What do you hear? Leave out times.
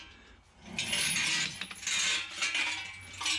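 A welded steel utility-bed frame for a lawn mower being picked up and handled.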